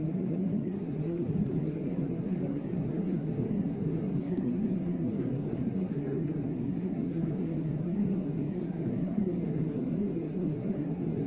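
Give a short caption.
Steady cabin noise of a jet airliner in cruise, heard from inside the cabin: an even, low rushing drone of airflow and engines that holds level throughout.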